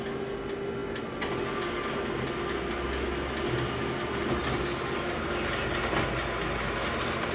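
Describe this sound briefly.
Konica Minolta multifunction copier: short touchscreen key beeps over its steady idle hum.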